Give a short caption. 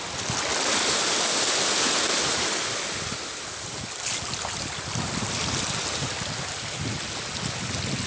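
Small sea waves washing against a stony shoreline, with wind rumbling on the microphone.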